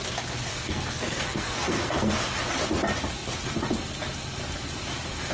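Broccoli florets sizzling quietly in oil in a small frying pan over a low gas flame. A few faint knocks come about one and a half to three and a half seconds in.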